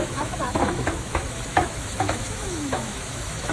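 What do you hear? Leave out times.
Water streaming down a rock face and splashing onto stone, with irregular sharp knocks from the hanging bamboo tubes as the water pushes them and they swing back.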